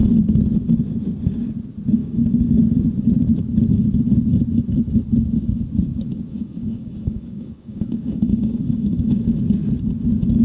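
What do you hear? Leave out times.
Fingertips scratching and rubbing the metal mesh grille of a Blue Yeti microphone, heard through that microphone as a close, muffled, bass-heavy scratching.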